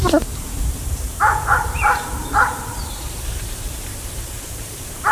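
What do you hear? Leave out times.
Domestic hens calling.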